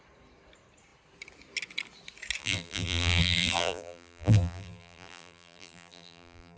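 Water splashing and dripping in a shallow plastic tub as a small die-cast toy car goes into the water, loudest about two and a half seconds in. A dull knock follows just after, with a few light clicks.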